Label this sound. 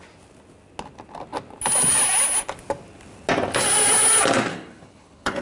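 cordless driver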